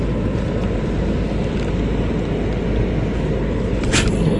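Steady low rumble of wind buffeting the camera microphone, with a brief sharp sound about four seconds in.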